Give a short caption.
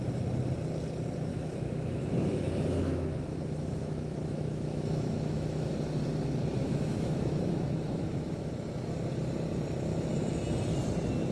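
A motor vehicle's engine running steadily under way, with road and wind noise and small rises and falls in engine pitch.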